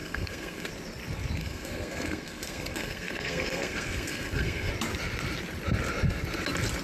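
Bicycle rolling over a bumpy dirt trail: a steady rumble of tyres and frame with scattered rattles, and two sharper knocks about five and a half seconds in.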